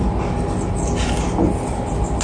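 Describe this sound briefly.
Quaker parrot's beak nibbling a cut apple: faint, irregular crunchy clicks.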